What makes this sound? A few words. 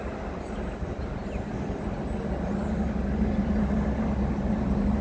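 ship engine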